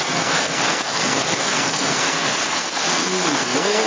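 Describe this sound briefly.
Heavy rain falling steadily in a downpour: an even, unbroken hiss.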